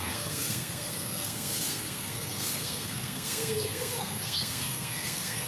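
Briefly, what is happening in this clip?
Outdoor ambience: a steady high insect drone with a few short bird chirps scattered through it.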